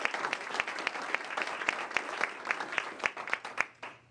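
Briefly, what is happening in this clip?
Audience applauding: many people clapping.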